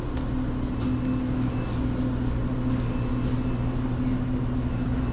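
Steady low mechanical hum with a held low tone, typical of a shop's refrigerated display cases and ventilation running.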